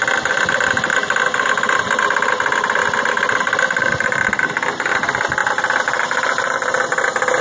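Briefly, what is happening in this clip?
2001 Toyota Corolla engine running at idle with a knocking rattle, which the owner puts down to the power steering pump.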